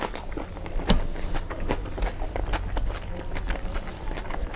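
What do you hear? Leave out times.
Close-miked mouth sounds of a person eating with her hands: chewing, biting and some crunching of food, with many small wet clicks throughout.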